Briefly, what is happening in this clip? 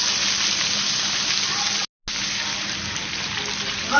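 Batter-coated chicken pieces deep-frying in hot oil in a wide pan: a steady, dense sizzle of bubbling oil.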